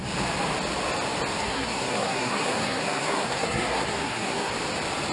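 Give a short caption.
Steady rush of running water echoing through an indoor water-park hall.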